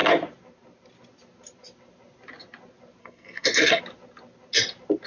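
Hand-fitting a CNC spindle mount and its bolts onto a Z-axis carriage: a sharp knock at the start, a short scrape about three and a half seconds in, then a few small clicks near the end.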